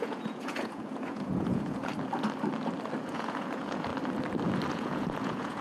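Car being filled at a gas pump: a steady hiss with scattered light clicks and knocks, a few sharper knocks about two and a half, four and a half and five and a half seconds in.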